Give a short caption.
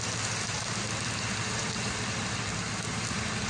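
Seafood green onion pancake frying in oil on a griddle: a steady sizzle over a constant low hum.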